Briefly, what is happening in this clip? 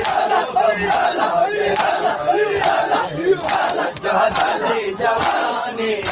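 A crowd of men loudly chanting a noha, a Shia lament, together. Hands strike chests in a steady, regular beat (matam) under the voices.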